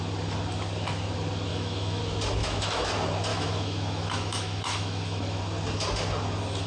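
Scattered small clicks and taps of hand work on a laptop as its screws are refitted with a screwdriver, over a steady low hum. The clicks bunch around three seconds in and again near five seconds, where the sharpest one falls.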